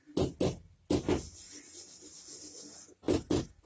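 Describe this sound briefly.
Chalk writing on a chalkboard: a string of sharp taps and short scrapes as the letters are stroked, coming in uneven groups of two or three.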